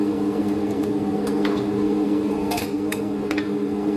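A steady low machine hum from a running kitchen appliance. Over it come several light clicks and knocks of spice containers and a spoon being handled on the counter.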